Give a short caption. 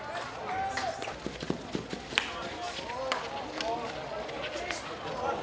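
Field hockey in play: sharp cracks of sticks striking the ball and clashing, amid players' short shouts and calls.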